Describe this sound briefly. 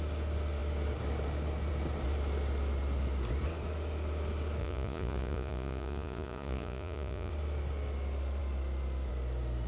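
BMW K1100LT motorcycle's inline four-cylinder engine running under way, heard from the rider's seat.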